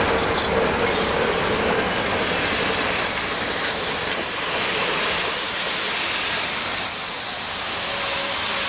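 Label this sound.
diesel locomotive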